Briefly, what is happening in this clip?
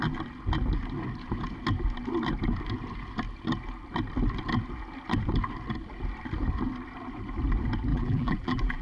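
Sailing dinghy under way: water splashing and slapping against the hull over a steady low rumble, with frequent irregular knocks and clatter.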